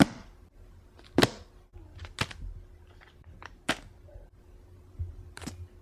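A run of sharp clicks and taps, about seven at uneven intervals, over a faint steady hum that comes in partway through.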